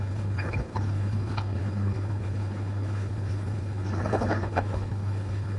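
Steady low mains-frequency hum of the idling CO2 laser cutter and its ancillaries, not yet cutting. A faint short high beep comes under a second in, with a few light clicks and a brief soft rustle about four seconds in.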